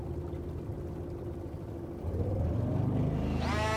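Suzuki DF2.5 single-cylinder four-stroke outboard motor running with the boat underway. Near the end its pitch rises as it revs up to a higher, steady speed.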